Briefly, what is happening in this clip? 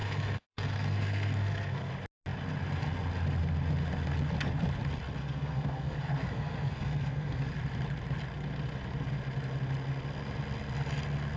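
Racing go-kart engines running hard at speed around the track, their pitch rising and falling with throttle and speed through the corners.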